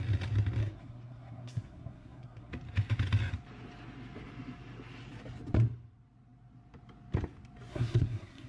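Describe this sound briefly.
Cardboard box being handled on a table: scraping and rubbing of the cardboard.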